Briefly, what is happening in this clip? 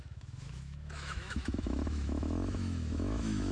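Dirt bike engine running hard under load on a rough forest trail, with knocks and clatter from branches and stones hitting the bike.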